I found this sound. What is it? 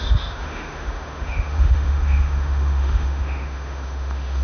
Andes NY Hike
Taken using Voice Record Pro on an iPhone 11 Pro. During a hike in rural New York State on a warm summer morning. Not completely out of the way, so occasional vehicles may be heard.
ambiance, ambience, ambient, birds, countryside, field-recording, nature, rural, summer